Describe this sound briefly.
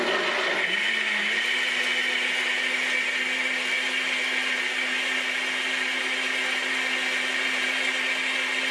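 A NutriBullet RX 1700-watt blender running its SouperBlast soup cycle, blending chopped vegetables and broth in the pitcher.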